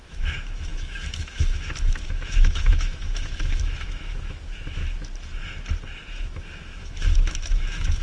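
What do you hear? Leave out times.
Downhill mountain bike rattling and knocking as it rides fast over a rough dirt trail, with a heavy rumble of wind buffeting the helmet-mounted camera.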